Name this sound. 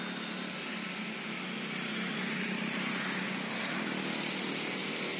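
vehicle engine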